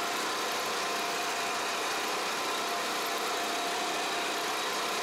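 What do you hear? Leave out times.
Small engine of a ride-on field machine running steadily close by, with a steady whine.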